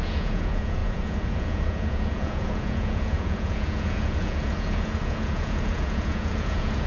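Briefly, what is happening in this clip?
City bus engine and drivetrain running, heard from inside the passenger cabin: a steady low rumble with a constant hum.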